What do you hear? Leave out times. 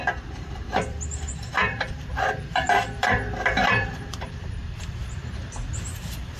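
A 22 mm wrench being fitted and worked on a rusty exhaust oxygen sensor: a run of sharp, irregular clicks and knocks.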